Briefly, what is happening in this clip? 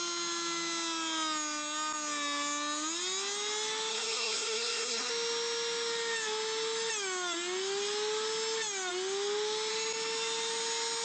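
EARTHMAN TR-100 electric trim router running with a high, steady whine, cutting along the edge of a wooden board.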